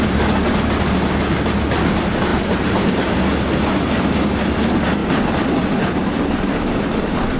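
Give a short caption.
Freight train passing close by: a steady rumble with the wheels clattering over the rails.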